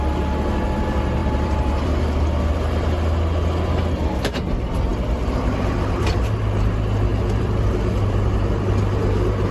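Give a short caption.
JCB Fastrac 3185 tractor's diesel engine running steadily under way, heard from inside the cab. Its low drone steps to a new pitch a few times.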